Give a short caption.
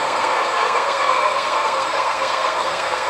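HO-scale model freight train of about sixty cars running around the layout: a steady running noise of many small metal wheels rolling on the rails.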